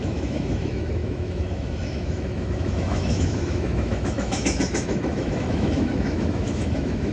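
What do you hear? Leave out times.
Freight train cars rolling past, their steel wheels clicking over rail joints in an uneven rhythm over a steady rumble. Brief high-pitched wheel squeals come and go.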